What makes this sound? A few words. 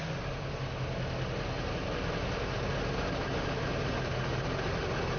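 diesel truck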